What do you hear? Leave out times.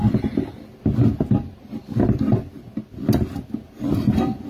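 Pampered Chef hand-turned can opener working around the rim of a metal can: a run of irregular clicks and grinding scrapes as the knob is cranked, with a few short squeaks.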